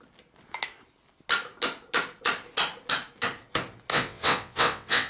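Hand hammer striking a red-hot steel bar to bend it around a 1.5-inch square steel tube jig on the anvil, forming a hook. After a quiet start, about a dozen sharp metallic blows come at a steady rate of about three a second, beginning nearly one and a half seconds in.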